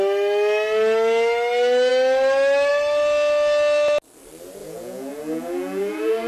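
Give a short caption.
Outdoor severe weather warning siren winding up in a long rising wail and holding a steady tone.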